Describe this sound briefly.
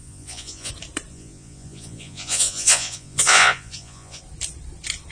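Small plastic instant-noodle seasoning sachets being snipped open with scissors and squeezed.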